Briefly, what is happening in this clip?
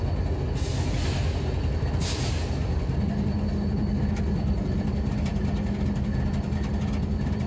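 Diesel-electric freight locomotive idling, a steady low drone with no change in engine speed.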